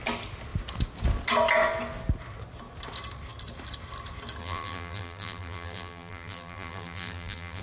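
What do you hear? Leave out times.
Scattered light metal clicks and rattles as a Cold Steel Finn Wolf folding knife is handled at the clamp of a test rig.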